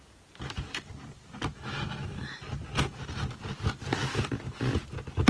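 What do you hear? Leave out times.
Scissors cutting and scraping along the packing tape on a cardboard box, with irregular snips, scratches and knocks against the cardboard.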